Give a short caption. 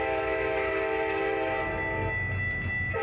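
Metra commuter train sounding its horn in a series of blasts at a grade crossing.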